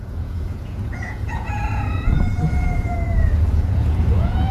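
A rooster crowing: one long crow starting about a second in, and a second crow beginning near the end.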